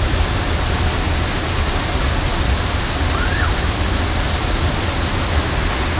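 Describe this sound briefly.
A waterfall heard from just behind its falling curtain of water: a steady rushing hiss with a deep rumble underneath.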